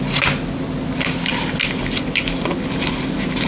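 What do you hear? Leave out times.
Clear plastic clamshell tray clicking and crinkling under the fingers as memory-foam ear tips are pulled out of it and set down. There is a scatter of sharp clicks and taps.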